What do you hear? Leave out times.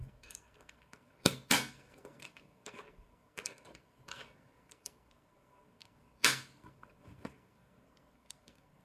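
Small plastic K'nex pieces clicking and tapping against a wooden tabletop and each other as they are picked up, set down and snapped together, with a couple of longer rustling stretches as pieces are handled.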